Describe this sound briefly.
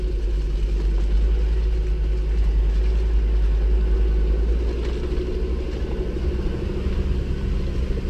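Ford Ranger T6 pickup truck driving slowly over a muddy track: a steady low engine rumble whose pitch shifts a few times as the throttle changes.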